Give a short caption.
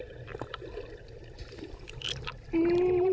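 Water gurgling and sloshing against a camera held underwater.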